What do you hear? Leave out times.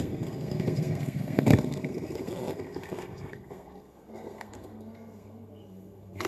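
Small die-cast toy cars handled and pushed across a plastic tray: wheels rolling and scraping, with a few sharp clicks as the cars knock against each other and the tray.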